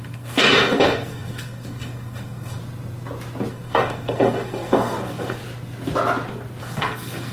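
A rigid cardboard product box being handled and pulled apart. One sudden loud cardboard sound comes about half a second in, then softer scattered rustling and tapping of the packaging.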